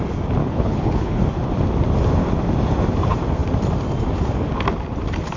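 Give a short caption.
Wind buffeting the GoPro's microphone over the rumble of mountain-bike tyres rolling fast down a dirt forest trail.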